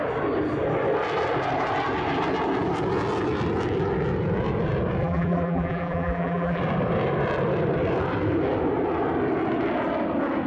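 Dassault Rafale fighter jet's twin Snecma M88 turbofans, loud and continuous during a display pass, with a pitch that slides down and up as the jet moves past.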